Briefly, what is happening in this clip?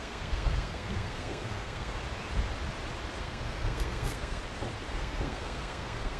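Airport concourse ambience: a steady wash of hall noise with scattered low thumps.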